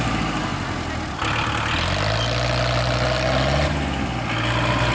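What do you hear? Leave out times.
Diesel tractor engine running hard while pulling a trolley heavily loaded with sugarcane.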